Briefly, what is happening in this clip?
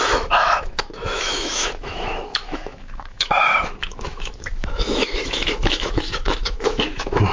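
Close-miked wet tearing, squishing and cracking as hands pull apart a braised lamb's head in chili-oil sauce, mixed with chewing and lip-smacking mouth sounds.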